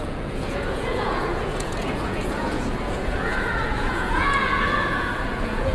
dortmund, in the city shopping zone
early afternoon - in the city shopping zone - steps on the stone pavement and voices of passing by people
soundmap nrw - social ambiences and topographic field recordings